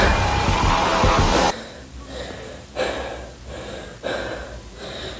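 A loud sound cuts off abruptly about one and a half seconds in. It is followed by a person's faint, quick breathing, short breaths about once a second, like someone frightened and just woken from a nightmare.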